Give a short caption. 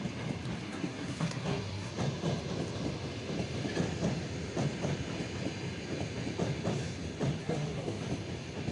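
Passenger train coaches rolling past, their wheels clattering over rail joints in a steady clickety-clack.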